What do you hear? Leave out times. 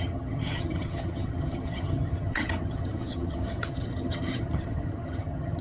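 Folded old paper leaflet being unfolded and handled: faint paper crinkling with scattered crackles.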